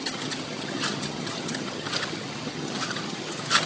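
Plastic bag crinkling in short, irregular crackles as it is twisted shut around a block of clay, with one louder crackle near the end.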